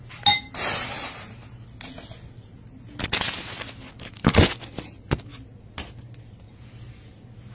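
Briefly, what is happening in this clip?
Dishes being handled at a table.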